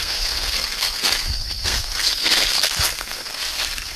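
Footsteps crunching and rustling through dry leaf litter on a forest floor, in irregular steps, over a steady high-pitched insect drone.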